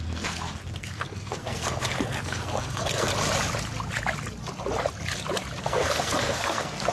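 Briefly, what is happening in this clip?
Hands sloshing and splashing in shallow muddy water, groping through mud and weeds to catch fish by hand, in irregular bursts with wet slaps and clicks.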